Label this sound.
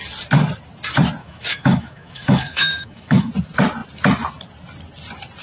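metal edging strip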